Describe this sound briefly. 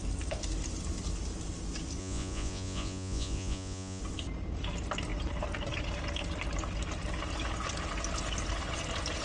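Pork belly and tofu deep-frying in hot oil.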